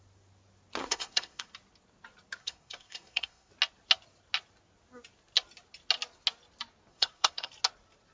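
Sharp, irregular clicks, about two to four a second, starting about half a second in.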